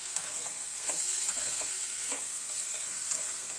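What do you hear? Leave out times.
Grated turnip, peas and tomatoes sizzling and frying in a metal kadhai, stirred with a metal spatula.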